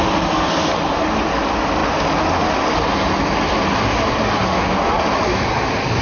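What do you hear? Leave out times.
Steady engine noise mixed with the murmur of a crowd.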